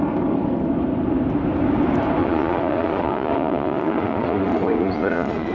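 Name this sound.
jet aircraft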